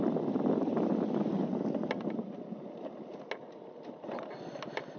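Motorcycle engine running while being ridden over a rough, bumpy dirt road, easing off and getting quieter about halfway through. Several short sharp knocks in the second half, rattles from the bike jolting over the broken surface.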